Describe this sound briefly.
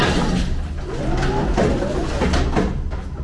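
Electric pallet jack manoeuvring a pallet.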